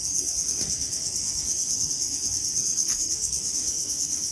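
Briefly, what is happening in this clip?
Steady high-pitched chorus of crickets in a mangrove forest.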